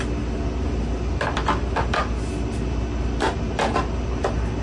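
About nine light, sharp clicks at irregular spacing, a quick group of five near the middle and a sparser group of four later on.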